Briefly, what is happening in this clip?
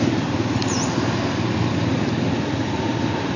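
Steady rumble of motor traffic, engines running.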